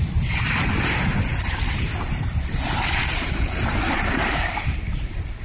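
Wind buffeting the microphone in a steady low rumble, with choppy sea waves washing in swells that come and go about every second or so.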